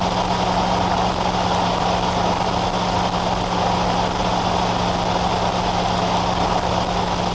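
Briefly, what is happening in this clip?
Steady engine and tyre noise heard from inside a car's cabin as it cruises at highway speed, with a low steady hum under a road-noise hiss.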